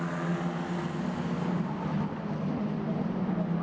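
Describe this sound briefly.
Tatuus F4 T-021 Formula 4 cars' turbocharged four-cylinder engines running hard.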